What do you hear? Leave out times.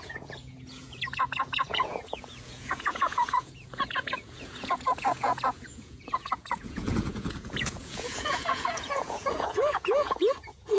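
Young broiler chickens calling in repeated short bursts of rapid notes, in clusters with quieter gaps between them.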